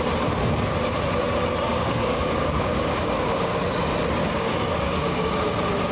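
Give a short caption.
Several go-karts lapping an indoor track: a loud, steady motor whine of a couple of high tones over running noise, with a few brief high squeals, like tyres, along the way.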